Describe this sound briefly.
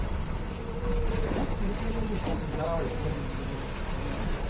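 Steady road and wind noise through the open window of a non-AC sleeper bus on the move.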